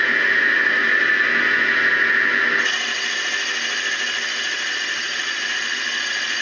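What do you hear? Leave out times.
CNC milling machine spindle turning a boring bar that is cutting an aluminium engine-block cylinder bore, lubricated with light cutting oil. It makes a steady machining whine with a strong high tone.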